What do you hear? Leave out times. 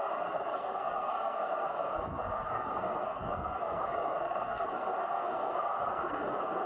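Muffled underwater water noise picked up by a submerged camera: a steady rush with irregular low gurgles and bumps.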